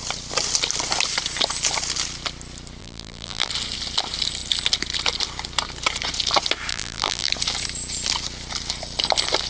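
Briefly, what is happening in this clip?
Red deer moving about in a mud wallow.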